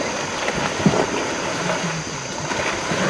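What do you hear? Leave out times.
An elephant splashing and thrashing in river water, over a steady wash of moving water.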